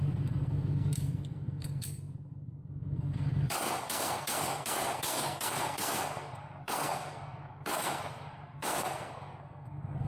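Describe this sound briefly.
A .40-calibre pistol being fired in strings.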